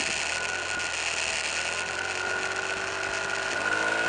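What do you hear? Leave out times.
Car engine heard from inside the cabin while driving, running steadily.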